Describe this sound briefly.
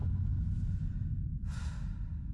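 A man sighs with relief.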